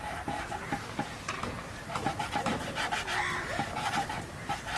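Large kitchen knife slicing through cleaned buffalo intestine on a wooden cutting board: a run of irregular short strokes as the blade saws through and knocks the board.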